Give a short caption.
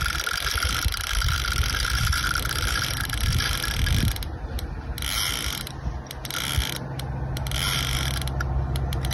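Fixed-spool carp reel's drag clicking rapidly as a hooked carp pulls line off the spool, in spurts with short pauses.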